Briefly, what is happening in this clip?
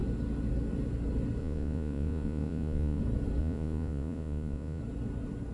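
Steady low rumble with a faint, even hum running under it; no distinct events.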